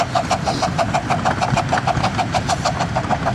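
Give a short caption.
A 15-inch-gauge steam locomotive works a passenger train past, chuffing in rapid, even exhaust beats.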